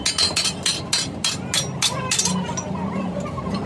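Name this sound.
hammer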